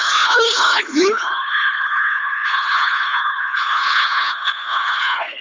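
Isolated female metal vocal with no band behind it: a second or so of short, pitch-sliding vocal sounds, then one long harsh scream held for about four seconds that cuts off abruptly.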